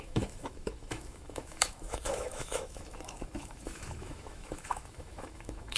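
Close-up eating sounds of a man eating rice and pork leg curry by hand: wet chewing, lip smacks and irregular clicks, with fingers mixing rice on a metal plate around the middle.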